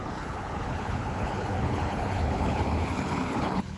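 Street traffic on a wet road: a steady rush of tyre noise that slowly swells as a vehicle draws near, cutting off suddenly just before the end.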